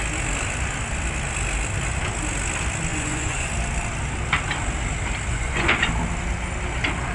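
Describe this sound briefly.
Caterpillar hydraulic excavator working a pile of sand and gravel: its diesel engine runs steadily, with irregular clanks and knocks from the bucket scraping into the pile.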